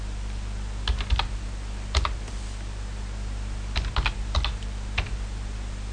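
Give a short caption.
Typing on a computer keyboard: irregular runs of keystrokes with short pauses between them. A steady low hum runs underneath.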